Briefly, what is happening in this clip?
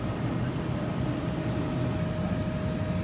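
Helicopter cabin noise in flight.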